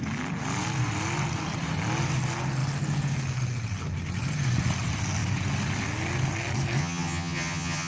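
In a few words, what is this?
car engine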